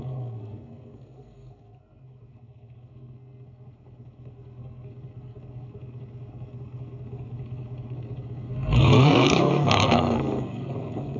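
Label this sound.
car exhaust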